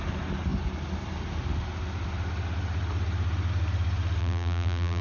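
Chevrolet S-10 pickup's engine idling with a low, even throb that grows louder about two seconds in.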